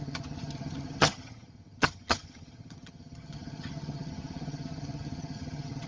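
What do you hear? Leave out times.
Pneumatic roofing nailer driving nails through asphalt shingles.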